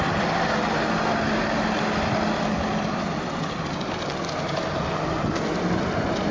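2014 Case 580SN backhoe loader's four-cylinder diesel engine running as the machine drives and turns, a steady drone that dips a little midway and grows louder near the end.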